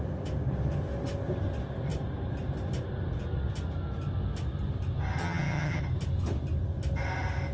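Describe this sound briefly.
Vario LF2R.E low-floor tram running on rails, heard from the driver's cab: a steady rumble of wheels on track with a motor tone and scattered clicks over rail joints.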